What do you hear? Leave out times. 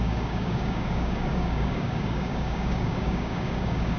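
A JR West 221 series electric multiple unit running along the line, heard from inside the passenger car as a steady low rumble of wheels on the rails and running gear.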